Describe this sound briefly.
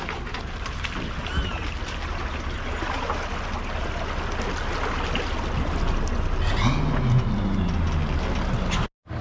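Bass boat outboard motor running, growing louder as the boat pulls past.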